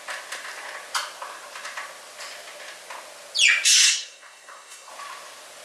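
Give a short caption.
Pet budgerigars chirping and chattering softly in their cage.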